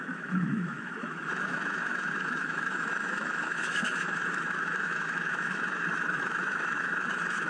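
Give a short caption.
Steady engine drone heard underwater, muffled by the water and camera housing, typical of the surface compressor's engine that feeds a hookah diver's air hose.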